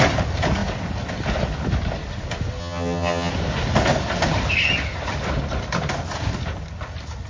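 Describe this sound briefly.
Dump truck tipping its load: soil and rocks sliding out of the raised bed, with repeated knocks of rocks against the steel bed and tailgate over a steady low rumble of the running truck.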